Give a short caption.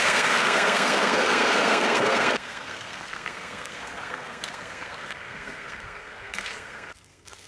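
Food-preparation sounds.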